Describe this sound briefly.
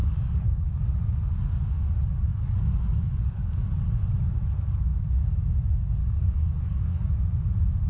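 Wind rushing over the microphone of a camera held out from a paraglider in flight: a loud, steady low rumble.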